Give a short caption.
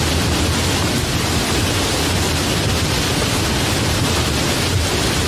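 Heavy rain pouring onto trees and broad banana leaves, a dense, steady hiss.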